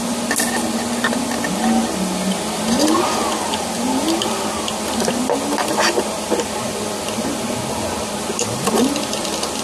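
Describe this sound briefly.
Small screws being driven by hand with a screwdriver into the plastic base of a hologram fan: faint, repeated short rising squeaks as each screw turns and tightens, with a few light clicks.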